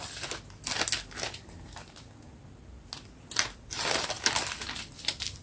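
Small plastic zip-lock bags of diamond painting drills crinkling as they are handled, in faint short rustles with pauses between them.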